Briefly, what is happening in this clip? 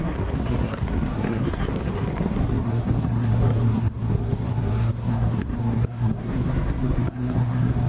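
FPV drone's electric motors and propellers running, heard from the onboard camera. A steady low hum lies under a whine whose pitch drifts up and down with throttle, and wind buffets the microphone throughout.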